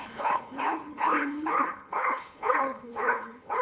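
A dying small dog crying out in a steady run of whining yelps, about two a second, each call bending in pitch.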